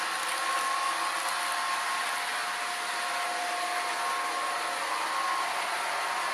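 Sound decoder in an HO-scale F40PH-2D model locomotive playing a steady running diesel prime mover sound through its small speaker, with a thin whine.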